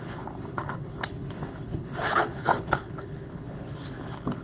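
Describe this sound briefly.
Pages of a picture book rustling and scraping as the book is handled and turned over, with many small crackles and taps and a few louder rustles.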